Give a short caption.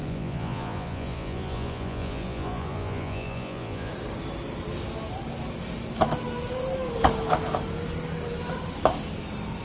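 Steady high-pitched chirring of crickets in the background, pulsing evenly.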